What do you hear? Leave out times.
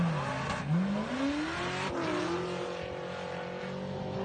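Supercharged LS3 V8 of a Pontiac GTO idling and revving hard, its pitch rising and falling again and again.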